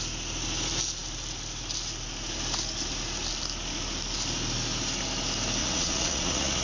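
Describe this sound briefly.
Jeep Cherokee XJ's engine idling steadily, with a constant high hiss over it.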